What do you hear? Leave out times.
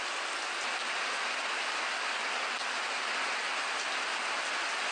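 Steady rain falling, an even hiss, with a few light clicks.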